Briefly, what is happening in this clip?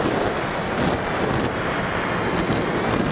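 Onboard sound of a TechOne Mercury RC plane in flight: a loud, steady rush of air over the plane-mounted camera's microphone, with the electric motor and propeller whining underneath.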